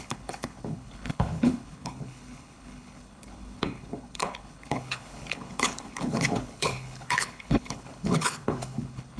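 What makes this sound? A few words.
stirring utensil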